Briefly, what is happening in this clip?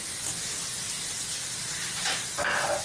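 Sev made from gram flour (sanaga pindi) deep-frying in hot oil in a pan: a steady sizzle with scattered sharp crackles and pops, the oil still frothing before the batch is turned over.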